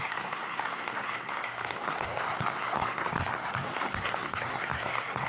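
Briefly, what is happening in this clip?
Audience applauding: a dense patter of many hands clapping.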